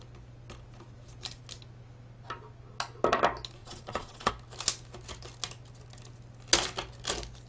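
Plastic and metal parts of a DVD drive mechanism clicking, rattling and knocking as it is pulled apart by hand. There are scattered clicks, with bursts of clatter about three and a half seconds in and again, loudest, about six and a half seconds in, over a steady low hum.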